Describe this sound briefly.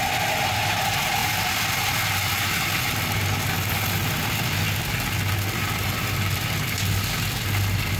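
Dal chilla batter sizzling on a hot oiled tawa as it is poured on and spread round with a steel ladle.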